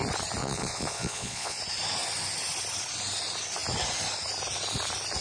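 Aerosol spray-paint can hissing steadily as a light dusting of paint is sprayed.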